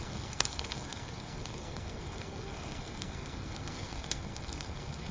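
Chicken legs sizzling over open flames on a barbecue grill: a steady hiss with scattered sharp crackles and pops.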